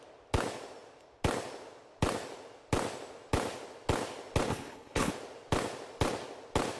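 CZ Bren 805 PS1 5.56mm pistol fired semi-automatically through its muzzle brake, twelve shots each ringing out briefly. The pace quickens from about one shot a second to about two a second. These are the last rounds of a 30-round magazine.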